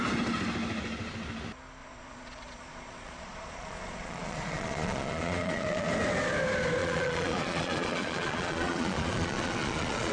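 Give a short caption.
Electric-hauled container freight train rolling past, the wagons' wheels running and clattering on the rails with some wheel squeal.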